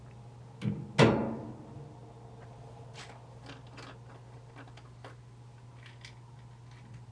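A sharp knock about half a second in, then a louder one that rings out briefly, followed by a scatter of small clicks and ticks as the red screw cap of a plastic pill bottle is twisted off, over a steady low hum.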